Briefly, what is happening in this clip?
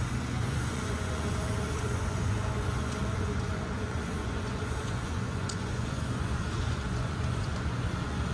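Steady city street traffic.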